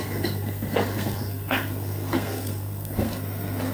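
Scattered faint clicks and light knocks of a clear plastic pudding basin being wiggled loose and lifted off a pudding on a ceramic plate: one sharper click at the very start, then four or so small knocks spaced irregularly, the clearest a little before one and a half seconds in.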